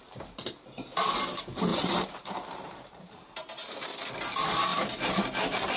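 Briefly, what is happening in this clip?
Hand saw cutting a wooden board.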